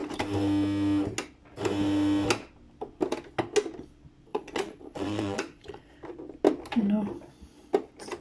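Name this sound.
sewing machine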